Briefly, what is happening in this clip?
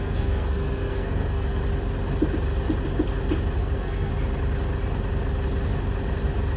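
Optare Solo SR single-deck bus running: a steady diesel engine drone with a low rumble.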